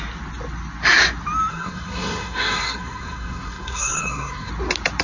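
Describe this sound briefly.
A tabby mother cat and her small kitten meowing.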